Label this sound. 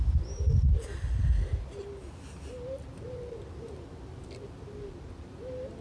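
pigeon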